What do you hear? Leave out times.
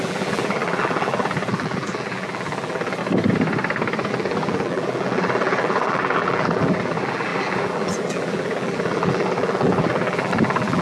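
Distant Westland Sea King helicopter in flight over the sea, a steady rotor and turbine hum that swells and fades.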